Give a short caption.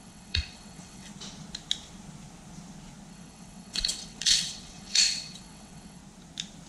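Hand crimping pliers clicking and snapping as a connector terminal is crimped onto a wire: a few light clicks.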